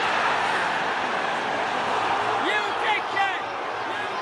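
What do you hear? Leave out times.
Large football-stadium crowd reacting to an away-side goal.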